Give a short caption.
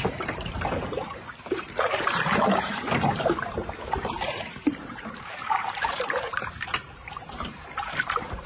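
Kayak paddle strokes: the blades dipping into river water with irregular splashes and water trickling off them.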